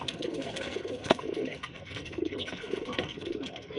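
Racing pigeons cooing over and over, with scattered sharp clicks, the loudest about one and a half seconds in.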